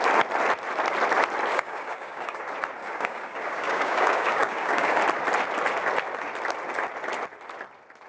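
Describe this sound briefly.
Conference audience applauding at length after a keynote speech.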